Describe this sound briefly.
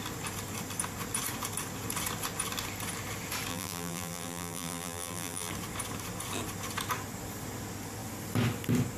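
Small clicks and scrapes of hands unscrewing and pulling a plastic circular aviation-connector plug out of a weather sensor's base, over a faint steady hum.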